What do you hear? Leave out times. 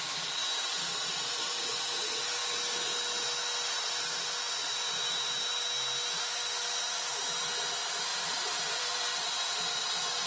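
Router spindle of a CNC routing table running at speed with a steady whine, its bit milling a wavy groove into a wooden panel.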